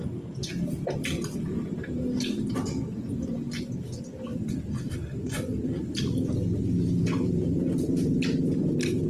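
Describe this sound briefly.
Close-up wet eating sounds of a man gnawing and sucking the meat off a stewed chicken foot: smacking, squishing, and many irregular sharp clicks of chewing, over a low steady background drone.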